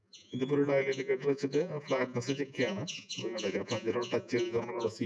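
A man speaking, with high chirping repeating faintly above the voice.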